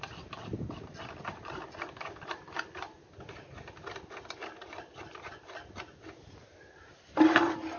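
Hands fitting plastic holders around an aluminium dish feed in its mount: a run of small clicks, taps and rubbing, with one louder scrape about three-quarters of the way through.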